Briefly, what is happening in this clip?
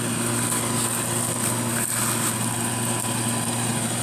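Steady outdoor background.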